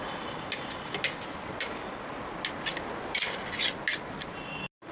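Knife blade tapping and scraping on a stainless-steel plate while boiled eggs are chopped: a string of light, irregular clicks.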